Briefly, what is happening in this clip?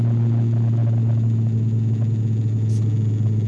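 Aircraft engines heard from inside the passenger cabin: a loud, steady, low drone.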